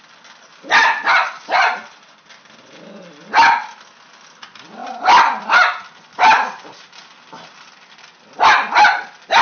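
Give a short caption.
Toy fox terrier barking at a Hexbug Nano vibrating toy bug: sharp, high barks, some single and some in quick runs of several.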